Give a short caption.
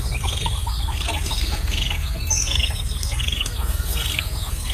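Birds chirping.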